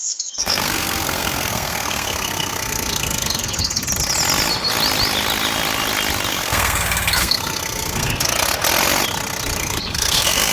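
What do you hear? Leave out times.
A small engine running, in stretches that cut abruptly from one to another, with a steady engine hum through the latter middle part.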